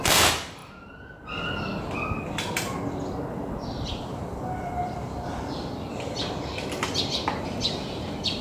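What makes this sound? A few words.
air rifle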